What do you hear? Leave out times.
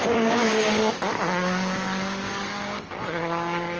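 Hillclimb race cars, among them a turbocharged Lancia Delta Integrale rally car, accelerating hard through tight bends. The engine note climbs and drops again and again with gear changes and lifts for the corners.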